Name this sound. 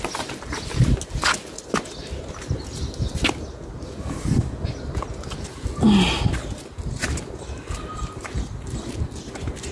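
footsteps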